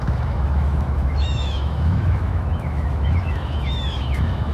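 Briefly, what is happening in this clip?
Wind rumbling on the microphone.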